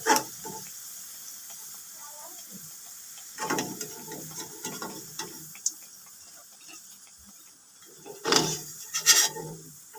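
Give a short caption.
A metal slotted skimmer scraping and clinking against a metal karahi as fried pakoras are scooped out of the hot oil, in three short bouts.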